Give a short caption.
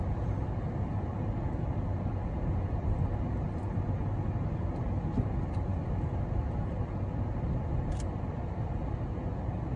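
Steady road and engine noise of a moving car heard from inside the cabin, mostly deep and even, with no changes in pace.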